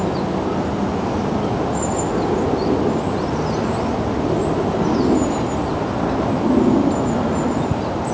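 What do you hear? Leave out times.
Japanese tit calling: short, thin, high chirps scattered throughout, over a steady outdoor background hiss.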